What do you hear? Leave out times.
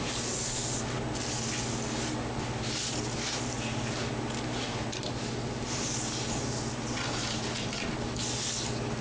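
Hand carving knife paring shavings from a flat wooden board.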